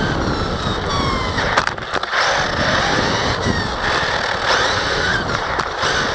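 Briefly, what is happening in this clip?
Team Associated RC8.2e electric 1/8-scale RC buggy driving over loose gravel: its electric motor whines, the pitch rising and falling with the throttle, over the steady crunch and rattle of tyres and chassis on the gravel.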